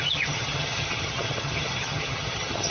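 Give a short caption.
Small birds chirping and calling, in scattered short bursts of high chirps and quick trills, over a faint outdoor hiss.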